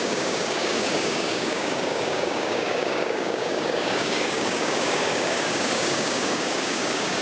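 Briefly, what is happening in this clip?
Ocean surf washing against a rocky shoreline, a steady, unbroken rush.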